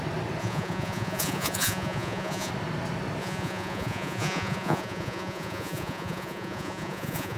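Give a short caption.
Steady background hum of a small shop counter with a few sharp clicks and taps of a metal scoop and utensils.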